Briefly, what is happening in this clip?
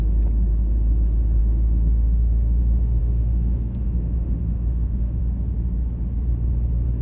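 A car being driven, its engine and tyres making a steady low rumble.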